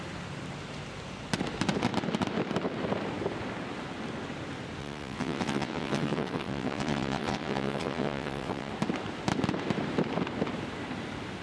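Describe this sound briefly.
Aerial fireworks display.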